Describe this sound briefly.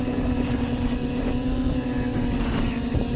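Quadcopter's electric motors and propellers whining steadily, heard through the onboard camera.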